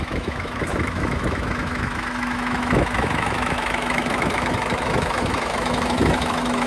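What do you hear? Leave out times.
Scania 114C 340 tanker's 11-litre six-cylinder diesel engine idling.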